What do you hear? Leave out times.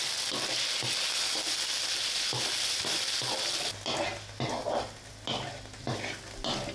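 Pieces of meat sizzling in hot oil in a wok and being stirred with a wooden spatula.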